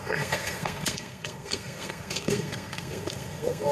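Footsteps on an asphalt street: a handful of sharp, irregularly spaced clicks and scuffs, the loudest about a second in. A voice starts briefly near the end.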